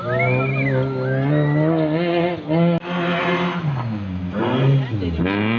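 Race car's engine revving hard on a dirt track, its revs rising and falling repeatedly, with a sharp drop and quick climb again near the end.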